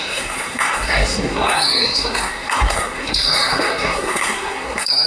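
Table tennis rally: a celluloid-type ping-pong ball clicking sharply off bats and the table about twice a second, with short high squeaks from shoe soles on the hall floor during footwork, echoing in a gym hall.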